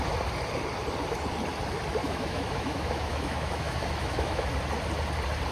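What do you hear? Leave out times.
Shallow creek running steadily over rocks and stones: a continuous rushing water sound.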